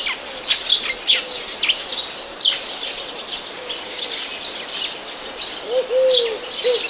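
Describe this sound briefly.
Chorus of small songbirds chirping and twittering busily.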